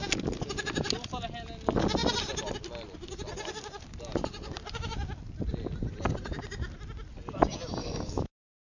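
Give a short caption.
A herd of goats bleating, many calls overlapping and wavering in pitch.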